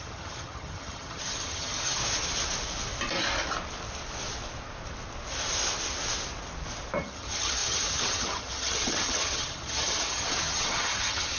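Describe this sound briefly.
Thin plastic food bags crinkling and rustling in bursts as they are filled with stewed cabbage, squeezed and pressed flat, with a few sharp knocks.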